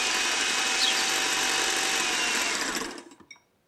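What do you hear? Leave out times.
Electric hand mixer beating eggs in a glass bowl.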